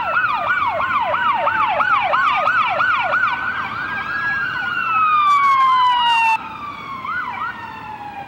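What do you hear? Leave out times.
Several emergency-vehicle sirens overlapping as the vehicles arrive, mixing a slow rising-and-falling wail with a rapid yelp.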